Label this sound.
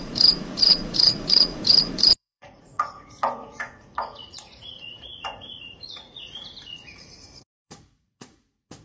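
cricket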